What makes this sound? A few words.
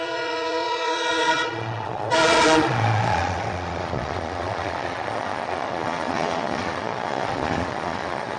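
train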